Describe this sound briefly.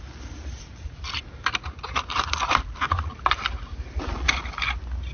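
Drain rock crunching and shifting, with scrapes and clicks of plastic orifice shields being set around PVC lateral pipes: a string of irregular crunches and scrapes.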